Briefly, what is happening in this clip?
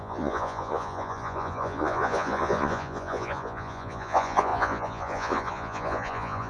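A hooked trout splashing repeatedly at the surface of the stream as it is played to the net.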